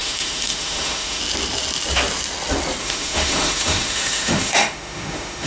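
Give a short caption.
Electric Styrofoam cutter's heated tip melting a line through thick Styrofoam: a faint steady sizzle with light irregular crackles.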